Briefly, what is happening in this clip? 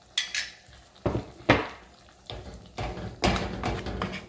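Wooden spatula stirring tomatoes, bell peppers and onion in a thin sauce in a frying pan.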